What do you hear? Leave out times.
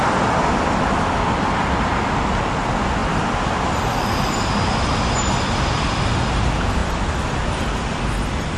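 Steady traffic noise from cars driving along a multi-lane city avenue, a continuous rush of engines and tyres on asphalt.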